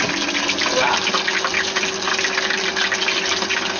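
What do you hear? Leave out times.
Chicken pieces deep-frying in a small pot of hot oil: a steady, dense sizzle full of fine crackles, with a steady low hum underneath.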